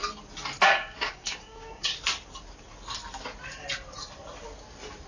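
Crispy fried chicken feet being bitten, chewed and broken apart by hand: a run of sharp crunches and cracks, the loudest about half a second in.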